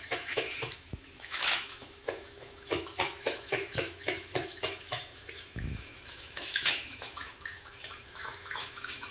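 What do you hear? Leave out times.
A pet raccoon chewing and crunching a napa cabbage leaf.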